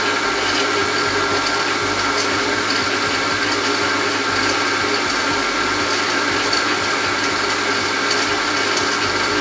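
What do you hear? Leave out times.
A pillar drill's 1.5 kW electric motor runs steadily through its belt and a 6:1 reduction tapping head, turning in reverse to back a very fine tap out of the workpiece with no strain.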